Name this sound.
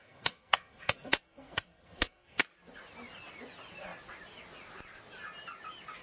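chopping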